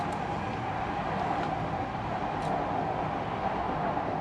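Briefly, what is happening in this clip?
N700S Shinkansen train running in on its viaduct. Its traction motors whine in a tone that falls slowly in pitch as it slows, over a rumble that grows louder.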